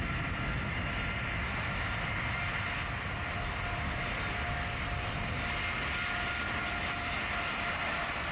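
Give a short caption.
Boeing 787-10's GE GEnx turbofans at takeoff thrust as the jet rolls down the runway: a loud jet roar with a fan whine in several tones that slide slowly down in pitch as it passes.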